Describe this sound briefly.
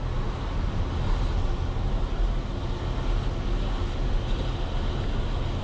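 Steady noise of a road vehicle on the move.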